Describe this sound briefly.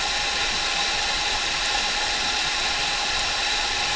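Steady rushing of a swollen, muddy river pouring over rocks, under a constant high whine that does not change.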